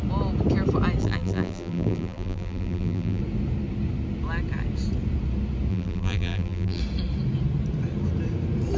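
Steady low rumble of a car's engine and tyres heard from inside the cabin while driving. Brief voices come through about half a second in and again near the end.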